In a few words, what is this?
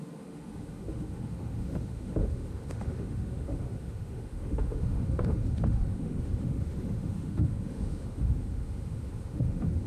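wind noise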